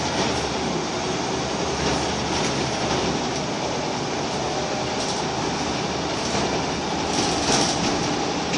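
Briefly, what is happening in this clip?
Interior of a Scania L94UB Wright Solar bus under way.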